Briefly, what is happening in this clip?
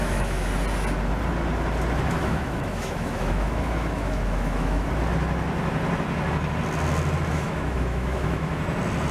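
Scania N94UD double-decker bus's diesel engine and drivetrain heard from inside the upper deck while under way, the engine note rising and falling as the bus speeds up and slows.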